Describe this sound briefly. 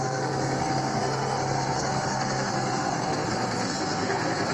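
Mahindra Yuvraj 215 tractor's single-cylinder diesel engine running steadily under load, driving a thresher through its rear shaft, with the thresher's steady mechanical whirr mixed in. It gets a little louder.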